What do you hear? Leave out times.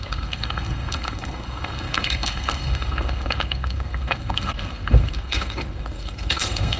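Rustling and crinkling of moss with light clicks of thin binding wire as it is wound round a moss-covered chicken-wire cone, with a few sharper clicks.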